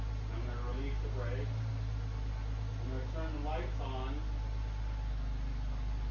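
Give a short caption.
2010 Chrysler 300's engine idling, a steady low hum.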